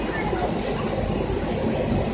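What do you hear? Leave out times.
Semi-automatic pet underpad packaging machine running: a steady mechanical rumble and clatter from its conveyor and bagging mechanism. A few short hisses cut through.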